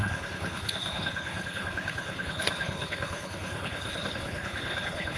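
Insects chirping steadily at a low level, with a short voice-like sound right at the start and a faint click about two and a half seconds in.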